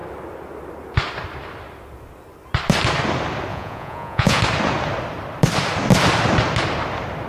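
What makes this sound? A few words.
fireworks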